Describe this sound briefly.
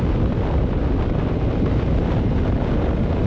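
Steady wind rush on the microphone of a Yamaha MT-07 motorcycle cruising at an even speed, with the bike's engine and tyre noise underneath.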